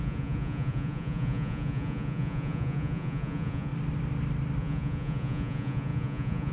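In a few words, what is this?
boat engine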